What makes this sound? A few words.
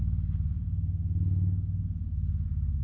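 motorcycle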